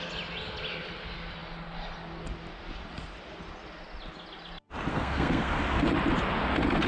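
Outdoor ambience with a faint steady hum. After a cut about four and a half seconds in comes a louder rush of wind on the microphone, with rumbling tyre noise from a bicycle rolling along an asphalt lane.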